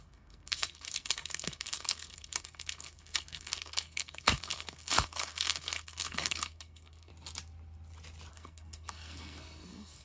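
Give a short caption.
Pokémon Hidden Fates booster pack's foil wrapper crinkling and being torn open.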